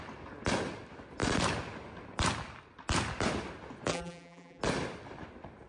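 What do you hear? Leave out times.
23-shot 'Mamba Mentality' consumer fireworks cake firing, with about a dozen sharp bangs in quick succession, each trailing off.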